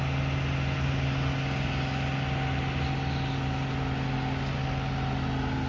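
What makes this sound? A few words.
dump truck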